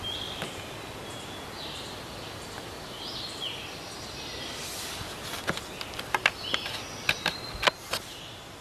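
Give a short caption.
Forest songbirds singing short, repeated high chirping phrases over a steady outdoor background.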